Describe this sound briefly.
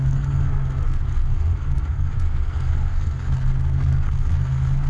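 A car's engine running hard and revving, its note climbing and dropping several times as the car slides sideways across snow-covered ice, over a heavy low rumble. It is picked up by a camera mounted on the outside of the car.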